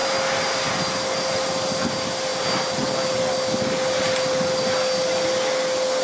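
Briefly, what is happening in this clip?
Steam locomotive letting off steam: a steady rushing hiss with a single unwavering high tone running through it.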